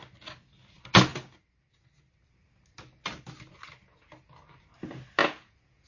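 Plastic case cover of a Dell Inspiron 15 5547 laptop being pried off the chassis, its clips clicking and snapping loose: a scattered run of sharp clicks and knocks, loudest about half a second in and again about five seconds in.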